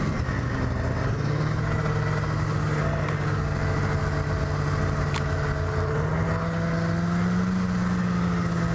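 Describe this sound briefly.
Yamaha snowmobile engine running under way, its pitch rising and falling with the throttle.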